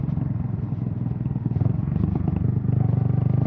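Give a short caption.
Yamaha XSR155's single-cylinder engine and exhaust heard from the rider's helmet while riding.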